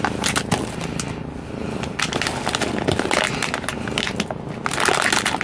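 Plastic blind bag crinkling as it is handled and opened by hand, in irregular spells of crackles, loudest near the end.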